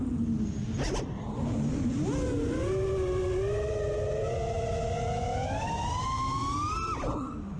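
FPV drone's brushless motors and propellers whining, with wind rushing over the onboard GoPro's microphone. The pitch drops as the throttle comes off at the start and spikes briefly about half a second in. It then climbs steadily for several seconds, falls sharply about six and a half seconds in, and rises again near the end.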